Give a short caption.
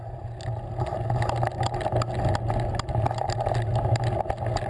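Steady rush of wind and rolling noise on a bike-mounted camera during a mountain bike ride on a dirt trail, with constant small rattles and knocks from the tyres and bike over the rough ground.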